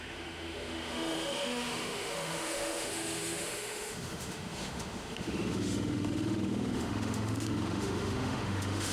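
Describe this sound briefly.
Corn husks crackling and tearing as ears of corn are handled and husked.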